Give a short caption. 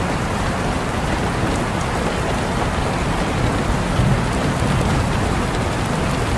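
Steady rain falling, an even hiss with occasional sharper drop clicks.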